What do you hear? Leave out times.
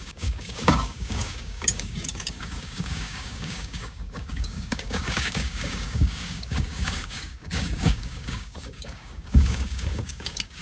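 A fabric backpack rustling and bumping as it is handled and hung over a car seat's headrest, with irregular soft thumps through the car interior.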